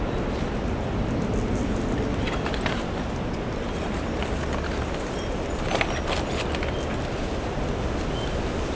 Royal National Park, NSW, Australia - Leaving my microphone in the coastal forest at dusk
Packing away my gear, making sure every thing was set-up right and also being bit by a large march fly.
Recorded with an AT BP4025 into a Tascam Dr-680.
BixPower MP100 was used as an external battery, it still had about half it's battery life left when I picked it up the next morning.
Lilyvale NSW, Australia, 28 September 2014